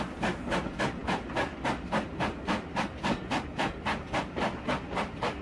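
Sharp craft knife scoring MDF board: a rhythmic scraping of short, even strokes, about five a second.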